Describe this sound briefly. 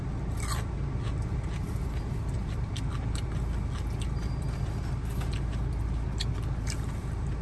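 Steady low rumble of a car idling, heard inside the cabin. Over it come scattered small clicks and crackles of a toy poodle chewing chicken fed by hand.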